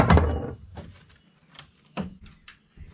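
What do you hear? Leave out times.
Hand tool working wood.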